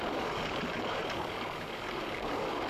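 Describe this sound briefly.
An engine running steadily under a continuous noisy wash.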